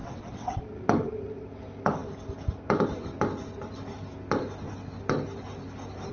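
Marker pen writing on a whiteboard: a series of short, irregular scratchy strokes and taps as letters are written.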